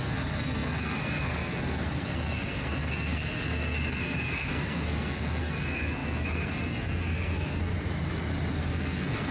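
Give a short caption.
Diesel engines of a coupled pair of Trenitalia Minuetto diesel multiple units (MD 025+028) running, a steady low rumble that slowly grows louder as the train gets under way.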